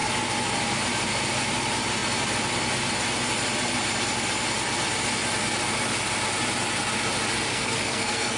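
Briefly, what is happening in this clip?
Large log band sawmill running steadily, a continuous machine drone with the band saw cutting through timber.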